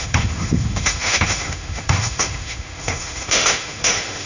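Basketball dribbled on a concrete court amid players' footsteps: an uneven series of sharp knocks and thuds, the loudest about three and a half and four seconds in.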